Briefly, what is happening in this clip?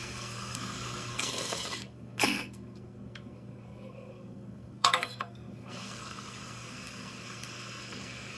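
Glass water bong being drawn through.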